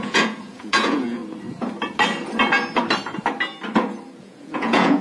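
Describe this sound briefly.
Iron implement parts being stacked onto a motorcycle's carrier, clanking and clinking against each other and the metal frame in irregular knocks, some of which ring briefly.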